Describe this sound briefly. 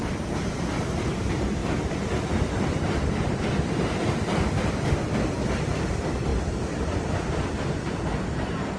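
R62A subway train on the elevated 7 line pulling out of the station, its wheels clacking over the rail joints as the cars run past on the steel structure.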